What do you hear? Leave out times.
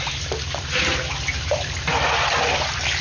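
Wet splashing and slapping of a crowd of live deshi catfish thrashing in shallow water, irregular and continuous.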